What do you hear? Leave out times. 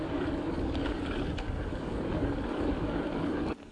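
Steady rushing noise of a mountain bike ridden fast, with wind on the camera microphone and tyre rumble from the trail.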